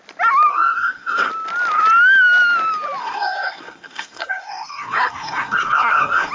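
Greenland sled dogs whining at feeding time: one long high whine of about three seconds that rises and then falls, then a quicker wavering whine near the end.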